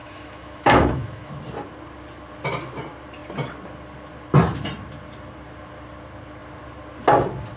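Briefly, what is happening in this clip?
Dishes and crockery clinking and a kitchen cupboard knocking as someone rummages in an overhead cupboard.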